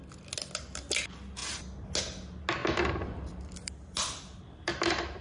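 Eggs being cracked one after another by tapping their shells with a knife over a glass bowl: a series of sharp clicks and cracks, the loudest about one and a half and three and a half seconds in.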